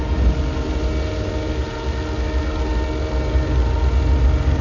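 Loud, dense noise drone with a heavy low rumble and several sustained tones held steady over it, like a passing train or train horn.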